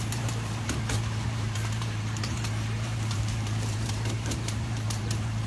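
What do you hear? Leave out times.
Miniature train locomotive's engine running with a steady, even drone as the train rolls along, with scattered sharp clicks from the wheels on the track.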